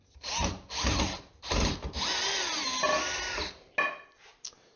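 Power drill run in short trigger bursts, then a longer run of about a second and a half with its motor pitch wavering, as screws are backed out to take apart wooden benchwork. Two sharp clicks near the end.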